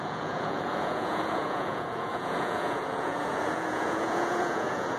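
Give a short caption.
Emergency-vehicle sirens wailing in slow rises and falls over steady road-traffic noise.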